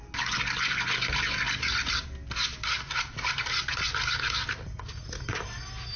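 Dry spice rub being shaken from a jar and stirred with a spoon in a plastic mixing bowl: gritty scraping and rustling in two stretches of about two seconds each, with a brief pause between.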